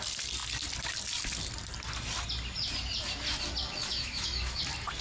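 Water poured from a plastic mug splashing over a skinned goat carcass and pattering onto the ground, in irregular splashes that are heaviest in the first second or so.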